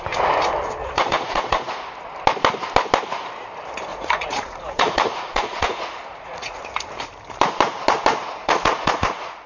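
Pistol shots fired in rapid strings of about four, five strings in all, with pauses of roughly a second between them as the shooter moves from one shooting position to the next; the sound fades out just before the end.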